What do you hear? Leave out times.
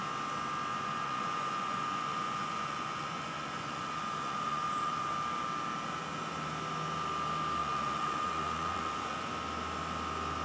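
NJ Transit ALP-46A electric locomotive standing at the platform, its onboard electrical equipment and blowers running with a steady high whine.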